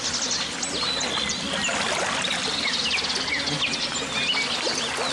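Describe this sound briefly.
Outdoor shoreline ambience: scattered short bird chirps over a steady watery hiss.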